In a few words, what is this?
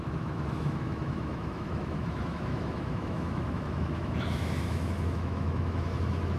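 truck engine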